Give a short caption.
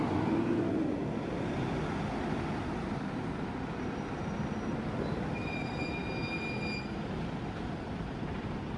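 A convoy of emergency vehicles, ambulances, Red Cross box trucks and fire engines, driving past one after another.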